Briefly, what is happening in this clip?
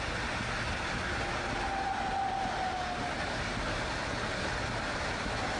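Passenger trains passing close by.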